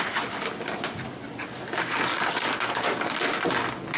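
Plastic vacuum-sealer bag crinkling and rustling on and off as it is handled and laid on the sealer's tray.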